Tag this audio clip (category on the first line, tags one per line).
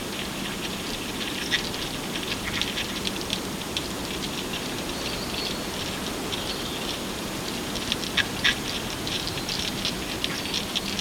Soundscapes > Nature
data-to-sound
weather-data
field-recording
alice-holt-forest
nature
Dendrophone
phenological-recording
soundscape
artistic-intervention
raspberry-pi
sound-installation
natural-soundscape
modified-soundscape